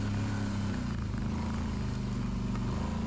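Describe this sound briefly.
Kawasaki Brute Force 750 ATV's V-twin engine running steadily under way, its pitch shifting slightly with the throttle, with a few brief knocks.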